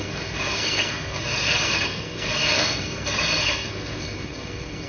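Sheets of paper rustling in four short swells as a stack of stock-count sheets is handled and turned close to the microphone, over a steady low hum.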